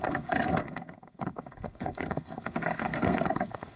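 Handling noise from a camera being picked up and carried: irregular rustling and knocks on the microphone, with a short lull about a second in.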